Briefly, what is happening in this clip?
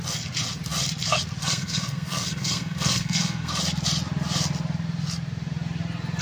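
Soaked rice and red lentils being crushed under a cylindrical grinding roller rocked back and forth on a wooden board.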